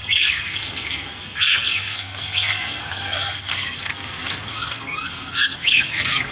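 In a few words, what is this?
birds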